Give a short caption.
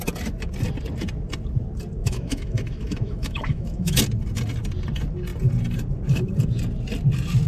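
Steel crab hook rod scraping and clicking against stones and shells inside a rock crab burrow as it is worked in to find and drag out a crab, an irregular run of sharp clicks and scrapes.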